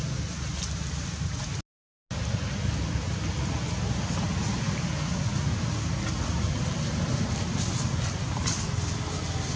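Steady outdoor background noise: a low rumble with an even hiss above it, broken by a brief cut to silence about one and a half seconds in.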